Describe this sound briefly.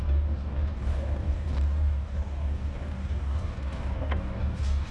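Wind buffeting the microphone of a camera on a moving bicycle: a steady low rumble.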